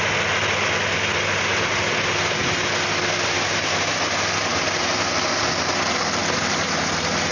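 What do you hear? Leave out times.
A half-feed paddy combine harvester with a rear binder running while harvesting: a steady engine drone under a broad mechanical din.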